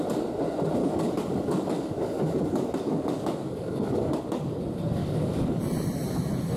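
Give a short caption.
Keikyu electric commuter train moving slowly through the station, its wheels clattering over rail joints and points.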